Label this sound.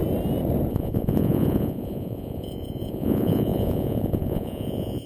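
wind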